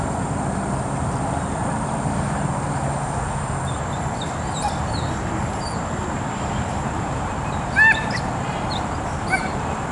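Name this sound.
ambience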